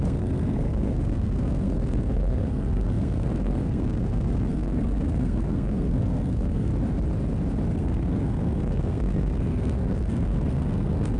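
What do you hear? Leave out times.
Boeing 737 jet engines at takeoff power, a loud, steady, deep roar heard from a cabin seat over the wing through the takeoff run and into the climb.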